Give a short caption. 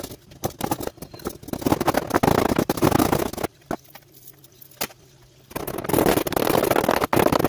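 Molding sand being packed, smoothed and scraped in a wooden casting flask.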